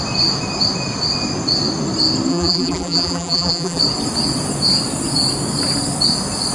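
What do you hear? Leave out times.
Chorus of rainforest insects calling.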